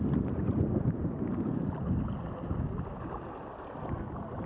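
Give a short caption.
Strong wind buffeting the microphone of a waterproof camera, over water sloshing and splashing around a sea kayak, with a few sharp knocks.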